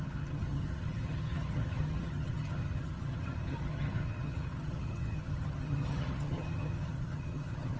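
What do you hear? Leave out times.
Steady low rumble of distant vehicle traffic.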